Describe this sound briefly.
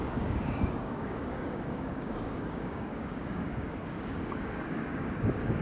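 Wind buffeting the microphone in gusts.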